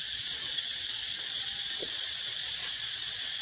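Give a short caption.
Steady high-pitched insect chorus droning without a break.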